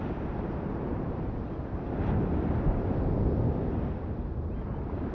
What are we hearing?
Soundscapes > Nature
WATRSurf-Gulf of Mexico Early Morning on the gulf, calm water, small waves, 6AM QCF Gulf Shores Alabama Sony M10
Early Morning on the Gulf of Mexico, breaking surf, calm waters, 6AM, summer